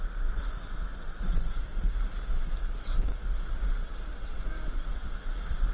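Fast river current rushing and churning around a raft, a steady wash of water with a low rumble of wind on the microphone.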